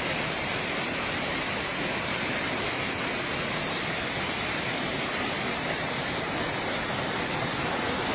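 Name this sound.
waterfall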